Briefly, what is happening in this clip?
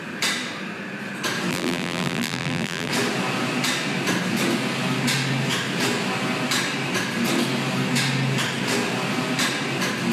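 Longxing computerized flat knitting machine starting up.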